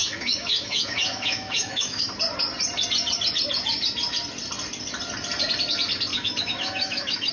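Lovebird singing actively (gacor): a long, unbroken run of rapid high chattering chirps, several a second, dipping slightly in the middle before picking up again.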